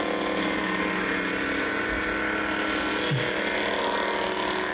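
Steady idle hum of lit Ultrasabers Prophecy and Bellicose lightsabers, a low electric drone of several held tones, with one brief short sound about three seconds in.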